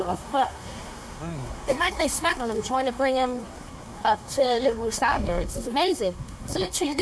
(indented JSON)
{
  "title": "Walk Three: Houses with metal frames",
  "date": "2010-10-04 16:44:00",
  "latitude": "50.39",
  "longitude": "-4.10",
  "altitude": "72",
  "timezone": "Europe/London"
}